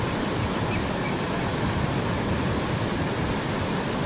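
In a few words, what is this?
background noise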